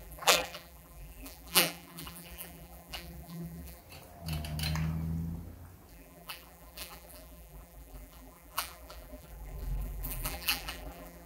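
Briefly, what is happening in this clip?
Cat eating from a stainless steel bowl.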